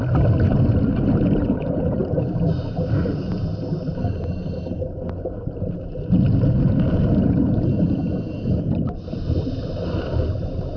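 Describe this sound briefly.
Scuba regulator breathing underwater: a hissing inhale through the regulator.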